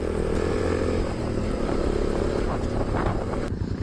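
Motorcycle engine running at road speed with wind rush, heard from the rider's own bike. Near the end the sound changes abruptly and the wind noise falls away, followed by a short scrape-like burst.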